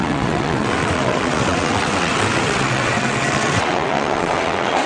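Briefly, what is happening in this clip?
Loud, steady city noise that changes abruptly a few times.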